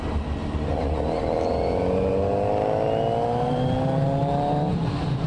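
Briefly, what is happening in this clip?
Kawasaki Z900RS inline-four with a K-Factory titanium full exhaust, accelerating under way.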